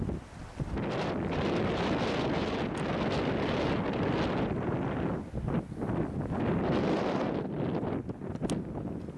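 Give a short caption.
Wind buffeting the microphone in gusts, a rumbling noise that rises and falls.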